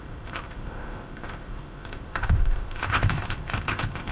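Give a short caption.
Typing on a computer keyboard: a few scattered keystrokes.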